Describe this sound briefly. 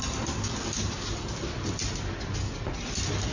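Dogs' claws clicking and scrabbling on a tiled floor as two beagles tug and scuffle over a fabric scarf.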